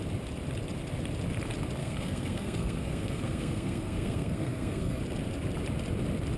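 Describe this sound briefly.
Steady, loud low rumble of wind buffeting the camera microphone and mountain-bike tyres running over a gravel dirt road.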